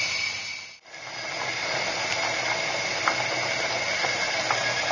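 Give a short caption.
Steady hiss from a pan of lentil soup heating and simmering on a gas burner, with a faint high steady tone.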